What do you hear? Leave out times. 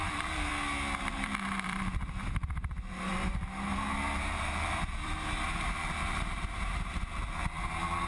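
Onboard sound of a Kawasaki Ninja 250R's parallel-twin engine at racing speed, its pitch climbing under acceleration and dropping off into corners again and again, over steady wind rush.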